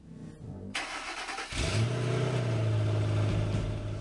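A whoosh about a second in, then a car engine starting just before two seconds in, its pitch rising briefly and settling into a steady run.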